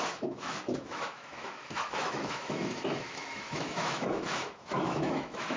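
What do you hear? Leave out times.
Trowel spreading and scraping mortar onto a wall: a run of irregular scrapes and knocks.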